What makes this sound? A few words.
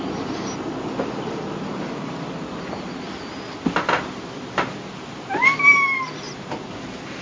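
cat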